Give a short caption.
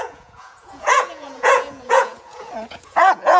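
Chained Rottweiler barking in quick repeated runs at a pitbull on a leash.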